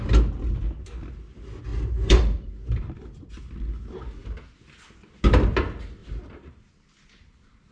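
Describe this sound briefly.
Irregular thumps, knocks and scraping as a full-width bench seat from a 1988–98 Chevrolet pickup is wrestled into a 1948 Chevrolet pickup's cab, bumping against the cab floor and the old seat mounting plates. The seat is awkward for one person to handle.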